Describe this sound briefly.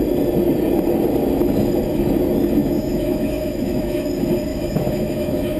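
Wellington suburban electric multiple unit running along the line, heard from its cab: a steady rumble of wheels and running gear.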